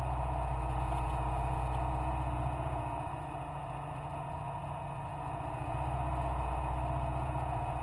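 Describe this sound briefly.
Mallock Mk8B racing car's engine running hard under way, its pitch rising and falling with the revs, over a heavy low rumble.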